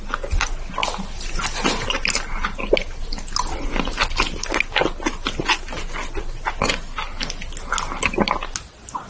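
Close-miked sticky sounds of strawberry mochi being handled, pulled apart and eaten: a dense run of soft, wet clicks and smacks that stops about eight and a half seconds in.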